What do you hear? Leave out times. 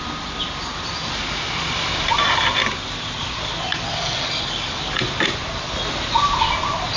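Birds chirping.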